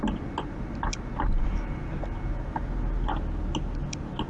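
Computer mouse clicking, about eight short, sharp clicks at irregular intervals over a low steady hum.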